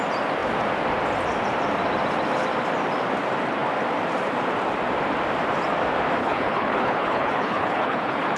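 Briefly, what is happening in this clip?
Steady, even rushing outdoor noise, with a few faint high bird chirps now and then.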